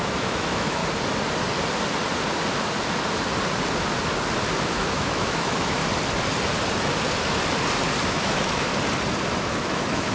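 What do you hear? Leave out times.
Shallow ocean surf washing in over sand at the water's edge, with small waves breaking beyond.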